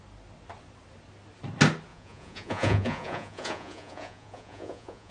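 Handling noise at the soundbar: a sharp knock about two seconds in, then a run of clicks and clatter, and another knock near the end.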